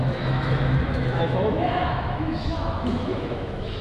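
Indistinct voices with no clear words, over a steady low hum in the first second.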